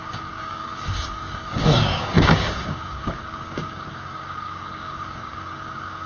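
A person getting onto a bed and lying down: rustling of bedding and one sharp thump about two and a half seconds in, then a couple of small knocks. Underneath, a steady background hum with a faint fixed tone.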